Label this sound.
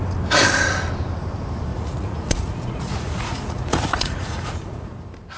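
sigh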